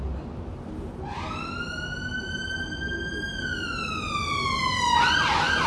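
Emergency vehicle siren, getting louder: one slow wail that rises, holds and falls over about four seconds, then switches to a fast warble near the end before cutting off.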